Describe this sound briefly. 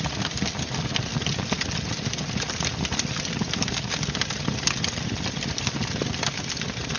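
Wood fire burning, with dense irregular crackling and popping over a low steady rumble of the flames.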